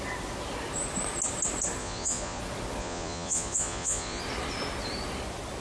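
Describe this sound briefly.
Small birds chirping.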